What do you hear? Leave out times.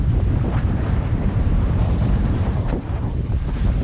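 Strong wind buffeting the microphone, a loud, steady low rumble, over choppy water.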